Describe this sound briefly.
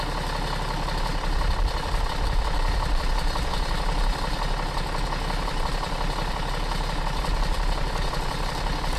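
Bulldozer's diesel engine idling steadily close by.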